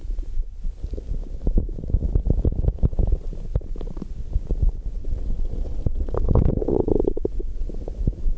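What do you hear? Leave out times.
Human stomach rumbling and gurgling: an irregular run of low gurgles and pops.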